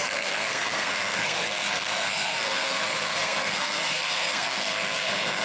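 Two large Tesla coils firing, their electric arcs giving a loud, steady crackling buzz.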